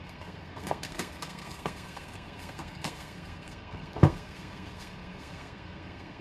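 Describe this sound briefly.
A sealed cardboard box of baseball cards handled and opened by hand: scattered crinkles and clicks of plastic wrap and cardboard.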